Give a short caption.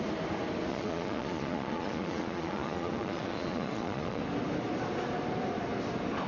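Electric subway train pulling into an underground station: a steady rumble and clatter of wheels on rail, with motor tones sliding in pitch as it slows.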